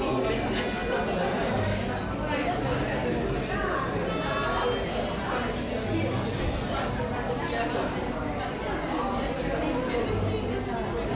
Old Town, Klausenburg, Rumänien - Cluj - Napoca - Restaurant Camino
Inside the crowded restaurant Camino on a saturday evening. The sound and atmosphere of the central cavern of the building.
soundmap Cluj- topographic field recordings and social ambiences
Cluj-Napoca, Romania